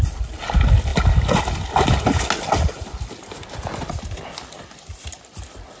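Hoofbeats of a gray ranch horse walking over grass and soft ground. They are louder and closer over the first three seconds, then fade as the horse moves away.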